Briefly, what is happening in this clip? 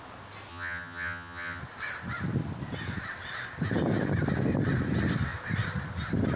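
A large flock of American crows cawing overhead as they gather to roost, with many overlapping caws in irregular clusters.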